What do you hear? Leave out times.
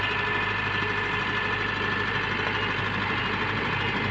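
Kubota DC-70 Pro combine harvester's diesel engine running steadily as the tracked machine crawls down aluminum ladder ramps into a rice field.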